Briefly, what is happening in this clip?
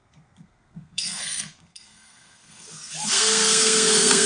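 Cordless power drill driving woodscrews into plywood and lumber.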